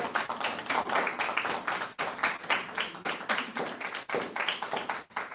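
A small audience applauding in a room: a dense, steady run of hand claps, with voices mixed in.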